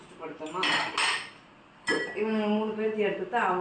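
Stainless-steel dishes and glass tumblers clattering and clinking as they are lifted out of a dish rack, with the sharpest clinks about a second in.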